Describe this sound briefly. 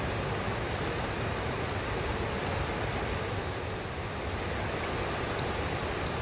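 Fast-flowing river rushing steadily over rocks and rapids, with a low rumble of wind on the microphone.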